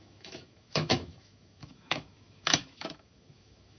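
Several light clicks and taps, about six over the four seconds, with the sharpest near one second and near the three-second mark: small craft items being handled off camera on the desk.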